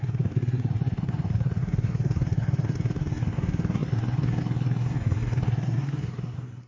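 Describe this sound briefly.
Montesa 4RT 300RR trials bike's single-cylinder four-stroke engine idling steadily with an even pulse.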